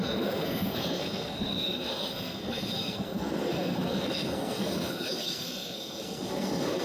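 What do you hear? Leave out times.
Pandanwangi passenger train's coaches passing close at speed, a loud steady rumble and clatter of wheels on rail.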